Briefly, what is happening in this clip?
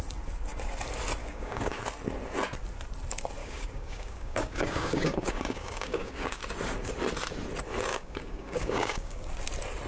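Shaved ice being bitten and chewed: a run of irregular crisp crunches.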